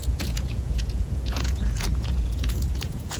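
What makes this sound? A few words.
tortoise footsteps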